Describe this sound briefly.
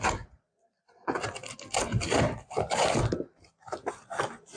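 Cardboard box being torn open by hand.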